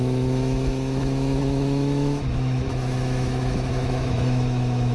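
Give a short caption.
Suzuki GSR750's inline-four engine and exhaust running under way, the engine note rising and falling with the throttle. The pitch steps abruptly a few times as gears are changed.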